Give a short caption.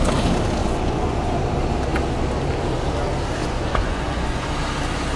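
Steady rumbling background noise of the kind picked up on a handheld microphone outdoors, with no distinct engine note.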